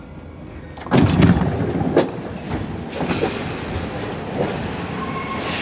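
Paris Métro MF77 train at a station stop. A sudden loud clatter of knocks comes about a second in as the doors open, then a few single knocks as a passenger steps off onto the platform, over the train's steady noise.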